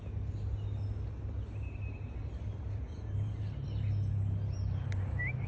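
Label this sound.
bird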